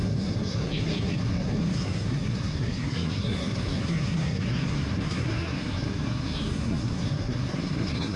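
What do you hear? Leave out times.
Steady outdoor background noise, mostly a low rumble.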